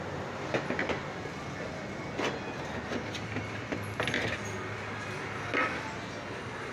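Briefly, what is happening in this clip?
Sheet-metal case of a CCTV DVR recorder being handled and its cover taken off: scattered sharp clicks and knocks of metal against metal and the tabletop, about seven in all, over a steady low hum.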